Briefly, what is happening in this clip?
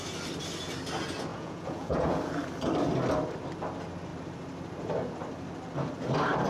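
Excavator working on track demolition: the diesel engine runs steadily while steel track material clanks and scrapes.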